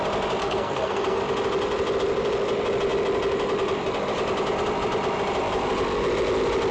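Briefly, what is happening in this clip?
Goped GP290 two-stroke engine with an expansion-chamber exhaust running steadily and loudly.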